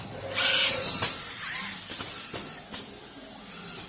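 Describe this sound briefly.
Automated wire-processing machinery running, with pneumatic cylinders and valves clicking and clacking throughout.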